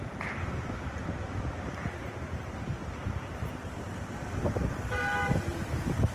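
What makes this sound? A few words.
car horn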